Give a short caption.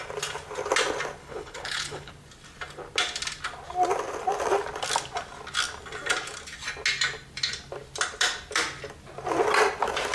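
Hand tools on motorcycle exhaust hardware: a socket wrench with an extension clicking and metal parts clinking irregularly as the exhaust mounting nuts and support bolt are worked loose, with handling rustle in between.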